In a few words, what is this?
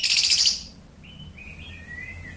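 thrush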